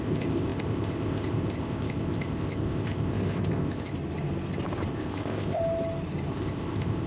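Semi-truck diesel engine running steadily at low speed, heard from inside the Western Star cab as the truck pulls away and turns, with a few light clicks and rattles. A short single-tone beep sounds about five and a half seconds in.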